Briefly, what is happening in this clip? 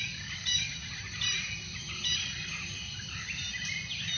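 Forest ambience: birds chirping in many short calls over a steady high insect drone, with a constant low background rumble.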